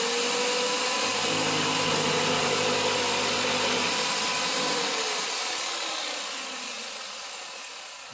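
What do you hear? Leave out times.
Corded jigsaw with a coarse wood-cutting blade sawing a slot into a wooden board: a steady motor whine over the rasp of the blade in the wood.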